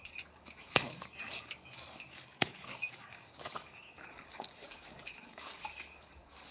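A dog's claws tapping and scraping on concrete as it tugs and scrambles about on a leash, with two sharp knocks, one about a second in and one about two and a half seconds in.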